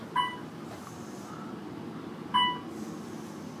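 Otis elevator car chime beeping twice, about two seconds apart, as the moving car passes floors, over the steady hum of the car travelling.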